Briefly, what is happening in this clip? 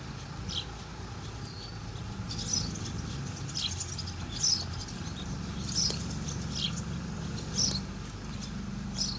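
Small birds chirping over and over in short, high calls, over a steady low rumble.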